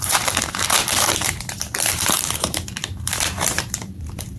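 Foil wrapper of a 2020 Panini Mosaic football card pack crinkling as it is torn open and the cards are slid out. A dense crackle that dies down about four seconds in.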